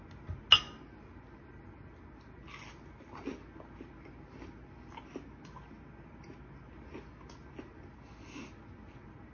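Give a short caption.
Close-up eating sounds: chewing and biting into a crunchy Hot Cheeto-coated chicken strip.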